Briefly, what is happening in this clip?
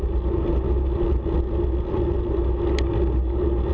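Wind rushing over a bicycle-mounted camera's microphone on a downhill road descent, mixed with the rumble of bicycle tyres on asphalt.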